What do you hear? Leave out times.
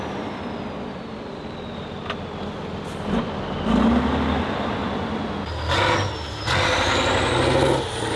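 Heavy 6x6 trial truck's diesel engine revving hard under load, its pitch rising and falling, with a thin high whistle that climbs and falls with the revs.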